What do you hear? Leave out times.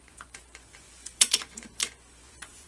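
Scattered small metallic clicks and taps of a pin and bracket being handled and fitted on a reloading press.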